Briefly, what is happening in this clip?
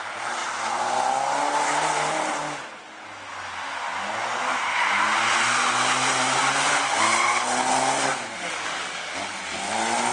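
A Lada saloon's engine revving high and dropping back again and again as it is driven hard through tight turns, with tyres squealing through the corners.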